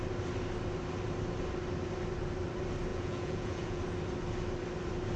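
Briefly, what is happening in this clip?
R62A subway train running steadily, heard from inside the lead car: a continuous rumble of wheels on rail with one constant steady hum. Three short high hisses cut through it.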